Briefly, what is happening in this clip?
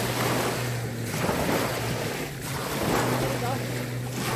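Small waves breaking and washing up on a sandy shore.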